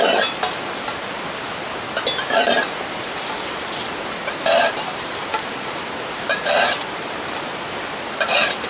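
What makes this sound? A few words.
dividers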